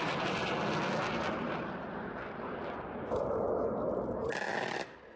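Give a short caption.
Fighter jet engines passing low.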